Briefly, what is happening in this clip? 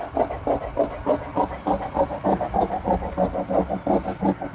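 Large tailor's shears cutting through pant cloth on a table.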